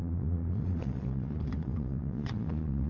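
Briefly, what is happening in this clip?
Steady low rumble of open-water background noise on the camera microphone.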